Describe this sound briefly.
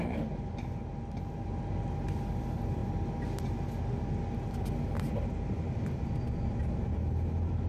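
ADL Enviro400 Hybrid double-decker bus on the move, heard from inside on the upper deck: steady drive and road rumble with a constant steady tone.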